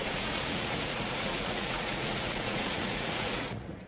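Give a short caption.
Steady heavy rain on a car, heard from inside the moving car.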